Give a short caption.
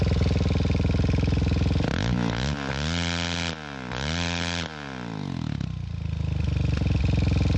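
Suzuki DR-Z400SM single-cylinder four-stroke engine through an aftermarket Akrapovič-style exhaust with the dB-killer removed, running loud.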